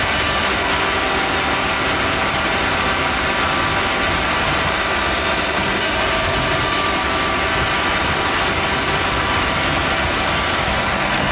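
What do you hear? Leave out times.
Roomba robot vacuum running, heard from a phone riding on top of it: a steady whir of the motor and brushes with several steady whining tones, and a few faint knocks.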